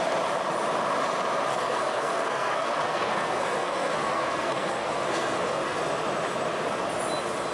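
Gauge 1 model passenger train rolling over metal track, a steady rumble of wheels on rails with a few faint clicks.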